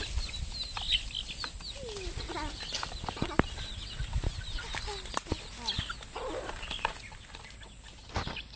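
Chickens clucking and calling in short, scattered bursts, with a flurry of wing flapping near the start and several sharp taps along the way.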